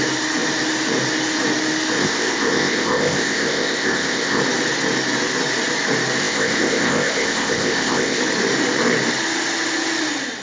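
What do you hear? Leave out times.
Electric hand mixer running, its beaters whipping eggs and margarine together into a cake batter.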